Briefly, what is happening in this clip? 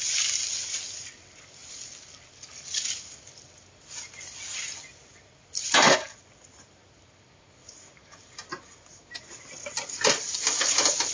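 Rustling swishes of pulled weeds and grass being gathered with a long-handled garden tool and loaded into a metal wheelbarrow, with a few sharp knocks.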